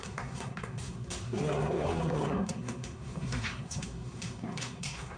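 A few people clapping, with scattered, irregular claps. A voice calls out briefly about one and a half seconds in.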